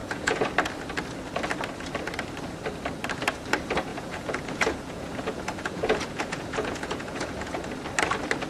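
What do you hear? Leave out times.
Light rain pattering on a window, heard from inside: many small, irregular drop ticks over a soft, steady hiss.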